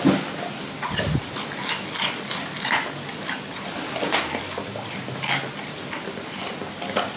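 A dog chewing a raw carrot: faint, irregular crunches and snaps as its teeth break the carrot, one every second or so, the sharpest about two and a half seconds in.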